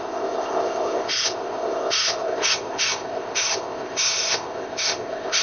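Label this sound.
TIG welder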